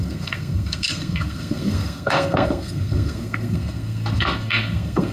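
Scattered sharp clicks and knocks in a snooker hall, a few ringing briefly, over a low steady hum.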